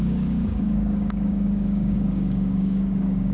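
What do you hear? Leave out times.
Polaris Sportsman ATV's twin-cylinder engine running steadily under way on a dirt trail, its pitch dipping and picking up again a few times in the later part.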